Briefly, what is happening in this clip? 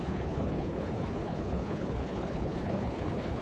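Ocean surf breaking along a beach: a steady, even rush of noise.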